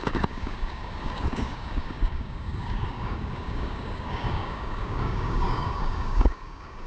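Strong gusty wind buffeting the microphone over waves breaking and washing, with a brief cutout just after the start.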